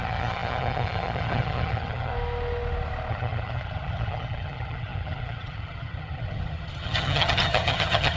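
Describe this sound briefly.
John Deere 5820 tractor's diesel engine running steadily with a Strautmann manure spreader in tow.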